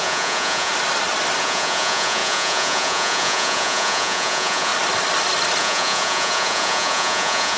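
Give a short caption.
Rice combine harvester running steadily as it harvests: an even, unbroken engine and machinery noise.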